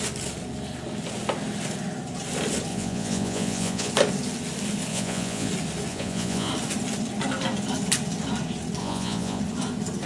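Wooden sticks scraping and knocking together over a steady room hum, with scattered sharp clicks, the loudest about halfway through.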